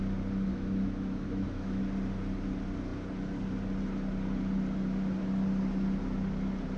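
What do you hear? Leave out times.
Motorboat under way, its engine running with a steady drone over the rush of water along the hull and wake.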